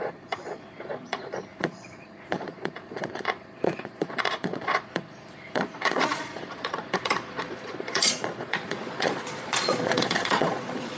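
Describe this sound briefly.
A small steel spanner clicking and clinking against the brake line fitting and its bracket under the car as the rear brake hose joint is worked loose.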